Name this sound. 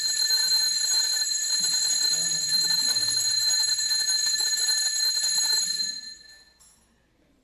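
temple bell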